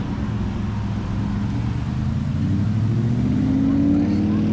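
Aston Martin Vantage sports car engine accelerating past close by, its pitch rising through the second half and loudest near the end, over a steady low hum of other traffic.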